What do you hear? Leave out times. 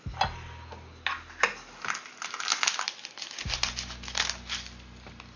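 Foil tea pouch crinkling and rustling as it is opened and handled, with light clinks among the crinkles.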